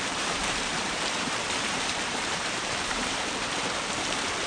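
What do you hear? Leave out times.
Tiny waterfall splashing in a steady, even rush of falling water, bright and hissy rather than deep, with no breaks or changes.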